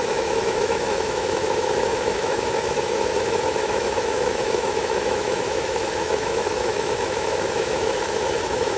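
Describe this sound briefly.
Water spraying steadily from a hose nozzle onto wet mulch: an even hiss with a steady drone underneath that stays the same throughout.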